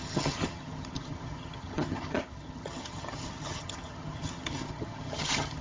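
Cardboard mower box and its packaging being handled: two sharp knocks about two seconds in, with lighter clicks before them and a brief rustle of cardboard near the end.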